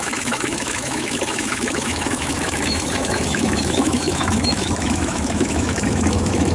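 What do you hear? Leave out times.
Running, splashing water, as from a fountain.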